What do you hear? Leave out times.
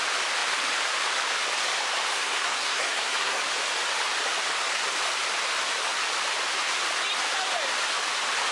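Shallow water rushing steadily over the limestone cascades of a waterfall, a constant even rush with no breaks.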